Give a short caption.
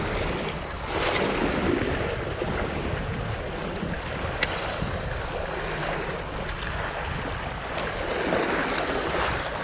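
Wind buffeting the microphone over small waves washing against a rocky shoreline.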